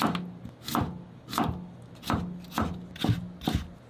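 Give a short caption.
Kitchen knife slicing a cucumber into thin strips on a plastic cutting board.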